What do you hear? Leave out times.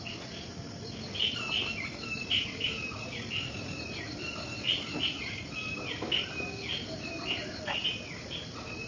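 A steady high trill of night insects.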